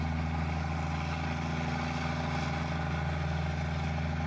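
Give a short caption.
Diesel engine of heavy road-construction machinery running steadily, with a deep hum.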